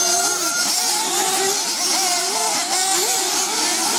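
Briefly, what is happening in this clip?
Several 1:8 scale nitro RC buggy engines racing at once. Their high-pitched buzzing overlaps and keeps rising and falling in pitch as the cars accelerate and brake around the track.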